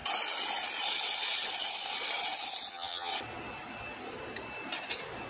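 Stick-welding arc from a 3/32-inch 6010 electrode at 60-70 amps tacking a 2-inch Schedule 80 steel pipe joint. It strikes about a third of half a second in, hisses and crackles steadily for about three seconds, then breaks off, leaving faint crackles and ticks.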